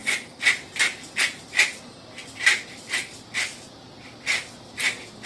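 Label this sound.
pepper mill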